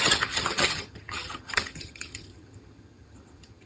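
Crinkling and rustling of cash envelopes and banknotes being handled, in small quick rustles that stop about two and a half seconds in.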